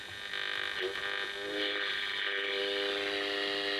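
A simple one-coil direct receiver tuned with a ferrite-rod long-wave coil hisses from its loudspeaker as the tuning capacitor is turned. About two seconds in, a steady tone of several pitches joins the hiss. It is interference, not a radio station, which the owner suspects comes from a nearby solar panel regulator.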